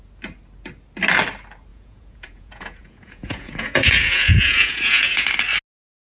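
A small ball clicking and rolling along the plastic tracks inside a Perplexus 3D maze sphere as it is turned in the hands. Past the middle comes a louder stretch of handling noise, plastic rubbing and rattling with a thump, which cuts off suddenly.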